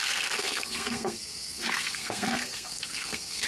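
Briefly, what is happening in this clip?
Insects chirring steadily in a high, finely pulsing band, with scattered clicks of metal pots.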